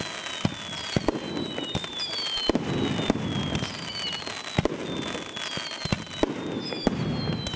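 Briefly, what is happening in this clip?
Aerial fireworks going off in quick succession: many overlapping whistles falling in pitch, with frequent sharp bangs and crackling bursts.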